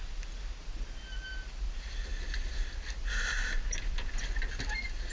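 Handling noises in a small fishing boat: scattered light clicks and knocks and clothing rustle as a fish and gear are moved about, with a short hiss about three and a half seconds in, over a steady low rumble.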